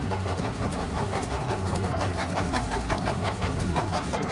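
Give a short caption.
Ballpoint pen shading on paper over a clipboard: rapid, short back-and-forth strokes scratching out parallel hatching lines.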